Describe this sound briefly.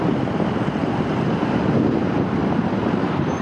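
Boeing 757 freighter's jet engines at climb thrust as it climbs away after takeoff, a steady low rumble.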